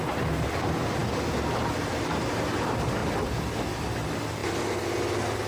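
Diesel engine of a Caterpillar wheel loader running while it works, its engine note rising and falling.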